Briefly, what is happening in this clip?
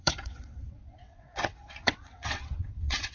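Irregular sharp knocks and taps, with domestic chickens clucking now and then and occasional low rumbles.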